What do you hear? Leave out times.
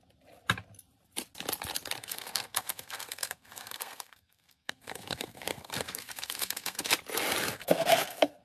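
Dry cat kibble being scooped and poured, the small hard pellets rattling and clinking against a clear bowl, a plastic storage box and a clear zip bag. The pours come in stop-start bursts, with plastic bag crinkling and handling clicks between them.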